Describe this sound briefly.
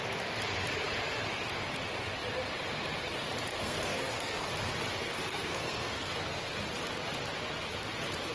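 Steady rolling rumble of O gauge model trains running on the layout's track, with freight and passenger cars passing close by.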